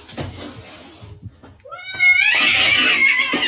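A cat gives one drawn-out, wavering yowl, starting about halfway through and ending just before the end, as it squares up to its own reflection in a mirror. The first half holds only a few faint taps.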